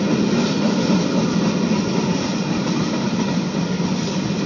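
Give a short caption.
Freight cars of a Union Pacific freight train rolling steadily past: a continuous rumble and rattle of steel wheels on rail, with thin steady high-pitched tones ringing above it.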